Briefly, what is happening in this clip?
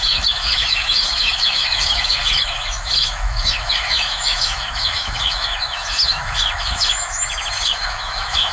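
Birds chirping continuously: many short, high calls overlapping throughout.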